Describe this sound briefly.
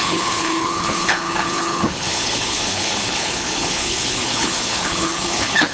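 Automatic hydraulic interlocking brick machine and its conveyors running: a steady hiss.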